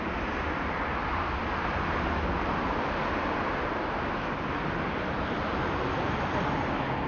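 Airbus A350-1000's Rolls-Royce Trent XWB jet engines running steadily as the airliner moves along the ground, a constant even noise.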